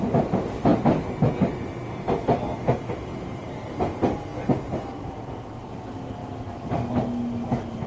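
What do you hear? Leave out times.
Running sound of a Tokyu 3000 series electric train, heard from on board.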